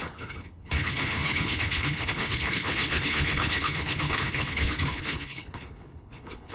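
Wire brush scrubbed hard back and forth over a forged hook on the anvil, a continuous scratchy rasp starting about half a second in and giving way to a few lighter strokes near the end. It is the crud being scrubbed off the forged piece.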